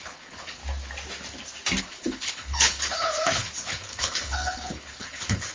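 Cocker spaniel puppies whimpering faintly: a few short, high squeaks, about three seconds in and again near the end, with soft bumps of the litter moving about.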